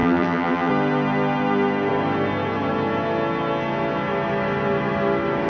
Organ during a mass, recorded in the Catedral de Cádiz on September 14th 2008. The organ was in a terrible condition. So was the church. They placed nets to prevent stones from falling on the churchgoers.